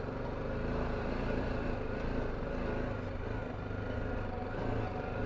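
Single-cylinder engine of a BMW G 310 GS motorcycle running steadily while riding over a rocky dirt track, heard through a handlebar-mounted camera with wind and road noise; cuts off suddenly at the end.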